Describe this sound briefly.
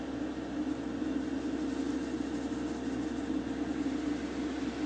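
Extractor fan of a hobby spray booth running steadily, with an even whir and a constant hum.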